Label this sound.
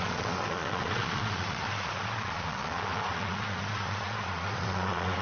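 engine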